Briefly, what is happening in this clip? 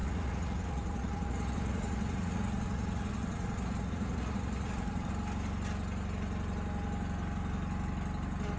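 John Deere 318 garden tractor's Onan two-cylinder engine running steadily while it warms up after a cold start.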